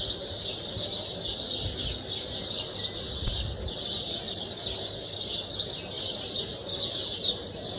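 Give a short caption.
A dense, steady chorus of birds chirping, the calls running together in a continuous high twitter.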